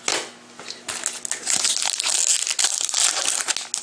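Foil wrapper of a hockey card pack crinkling and tearing as it is opened by hand. A single click comes just after the start, then dense crinkling from about one and a half seconds in.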